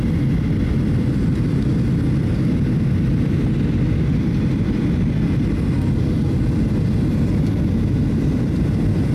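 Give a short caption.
Steady, loud cabin rumble of a jet airliner in flight on approach, heard from a window seat beside the wing-mounted turbofan engine, with a faint steady whine above the rumble.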